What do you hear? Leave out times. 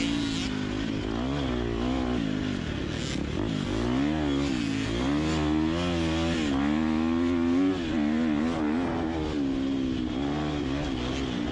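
GasGas MC250 two-stroke motocross engine heard from on board, revving up and down over and over with throttle and gear changes while riding the sand track.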